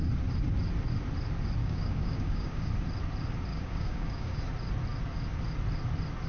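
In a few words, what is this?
cricket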